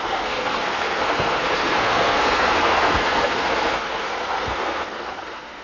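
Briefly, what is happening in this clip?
Flowing, splashing water of a pool's rock waterfall and arcing deck jets.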